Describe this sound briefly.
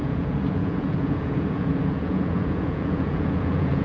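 Steady engine and tyre noise of a moving car heard from inside the cabin, a constant low rumble at cruising speed with no gear changes or horns standing out.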